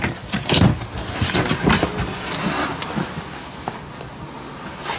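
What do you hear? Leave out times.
DeWalt DWST08250 ToughSystem hard plastic tool box being handled and opened by hand.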